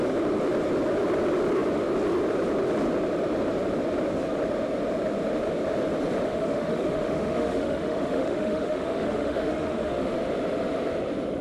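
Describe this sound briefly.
Moscow metro train running through a tunnel, heard from inside the car as a loud, steady rumble of wheels and motors.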